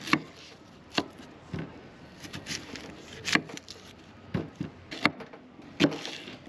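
Chef's knife cutting through an onion and knocking on a wooden cutting board, in sharp, irregular strokes about one a second.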